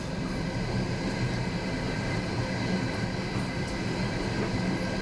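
Steady running noise of a moving train carriage, its wheels rolling on the rails, heard from inside the carriage.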